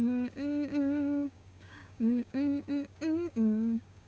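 A person humming a tune with closed lips, unaccompanied: a long held note that breaks into a short phrase, a pause of about a second, then a string of short clipped notes.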